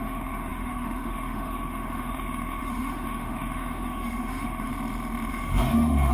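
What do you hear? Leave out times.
Spec Racer Ford race car's engine running at a steady, unchanging speed.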